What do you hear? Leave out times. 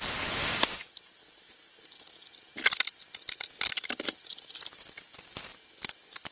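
Clicks and knocks of parts and tools being handled.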